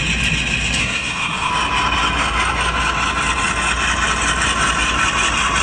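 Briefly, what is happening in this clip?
HO-scale model diesel freight train running by: a steady motor whir with a fast, even clicking of wheels on the track, growing louder as the locomotive comes closer.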